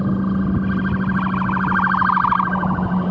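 A siren warbling rapidly for about two seconds, swelling and then fading, heard over the steady drone of the car's engine and the wind and road noise of an open-top convertible at highway speed.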